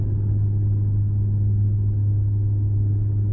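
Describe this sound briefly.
Bombardier DHC-8 Q400 turboprop heard from inside the cabin: its six-blade propellers give a loud, steady, low drone.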